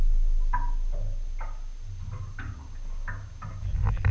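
Low rumble of wind on the microphone, with a few short, faint clicks and ticks scattered through it.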